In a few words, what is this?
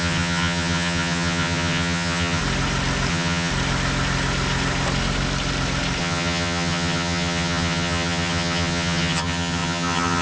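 car engine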